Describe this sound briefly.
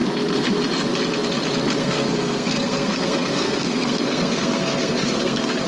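Steady trickling and splashing of a sculpture fountain's recirculating liquid running out of the figure's chest.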